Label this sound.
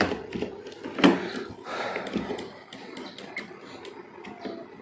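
computer mouse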